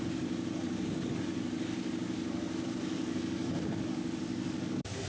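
Steady drone of a riverboat's engine, heard on deck. Near the end it cuts off abruptly and gives way to an even hiss.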